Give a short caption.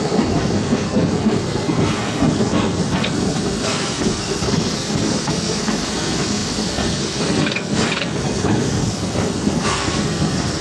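A 1925 Baldwin narrow-gauge steam locomotive on the move, heard from on board: a steady hiss of steam over the running noise.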